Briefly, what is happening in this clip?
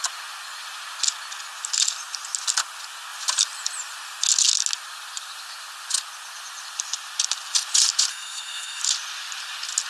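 Eurasian tree sparrows pecking at sunflower seeds on a feeder tray: irregular faint, sharp clicks and cracks of beaks on seeds and husks.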